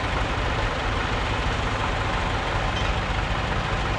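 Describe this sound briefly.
An engine idling steadily, with a constant low rumble.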